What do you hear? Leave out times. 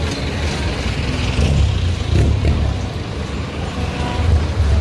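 Street traffic.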